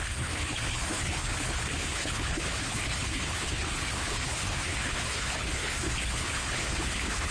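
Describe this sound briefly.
Small rock waterfall in a backyard koi pond, splashing and trickling steadily into the pond.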